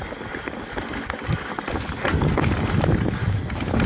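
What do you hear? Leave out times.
Mountain bike rolling down a rocky trail: tyres crunching over stones and the bike rattling.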